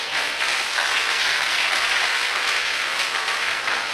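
Congregation applauding: a steady patter of many people clapping.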